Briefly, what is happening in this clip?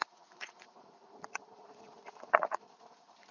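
Crackling and crinkling of Kimberly-Clark BlockIt house wrap tape being handled, its backing peeled off and the tape pressed down. It comes as scattered sharp clicks.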